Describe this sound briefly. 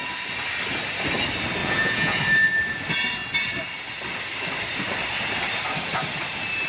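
Freight train of coal cars rolling past, its steel wheels rumbling on the rail. Steady high-pitched wheel squeal rides over the rumble.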